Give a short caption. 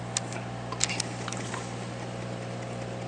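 Steady mechanical hum of a bench machine's fan, several fixed tones holding unchanged.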